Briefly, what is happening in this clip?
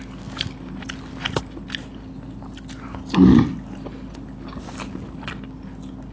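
Close-miked eating sounds: hard-boiled eggs squished by hand in spicy masala gravy and chewed, many small wet clicks and smacks.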